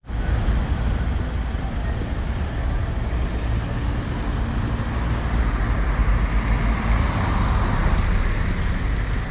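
A motor vehicle on the road: a steady low rumble of engine and road noise, after a brief cut to silence at the very start.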